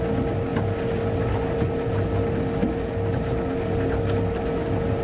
Vancouver Harbour, BC, Canada - Harbour Patrol Boat
recorded aboard the Vancouver Harbour Patrol boat as part of MAC Artist-In-Residence program for CFRO Co-op Radio
8 June 2010, ~14:00